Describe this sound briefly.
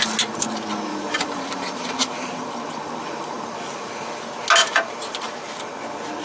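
A gear puller being worked on the crankshaft timing gear of a Ford 4.9-litre inline-six: scattered metal clinks and rattles of the puller's jaws and screw.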